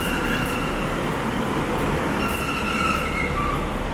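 Northern Class 156 diesel multiple unit running slowly into the platform, its diesel engine and wheels giving a steady rumble, with faint high-pitched wheel squeal coming and going.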